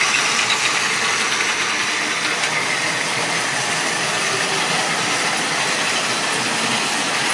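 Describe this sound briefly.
Model railway train running on its track: a steady rattling whir of motor and wheels on the rails.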